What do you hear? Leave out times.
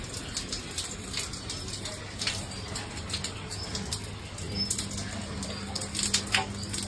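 Water running and dripping, a steady splashing hiss with many small ticks.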